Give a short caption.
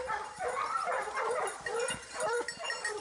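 A pack of hunting hounds giving tongue: many dogs baying and yelping at once, their cries overlapping almost without a break.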